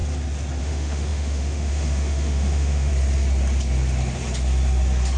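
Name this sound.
truck engine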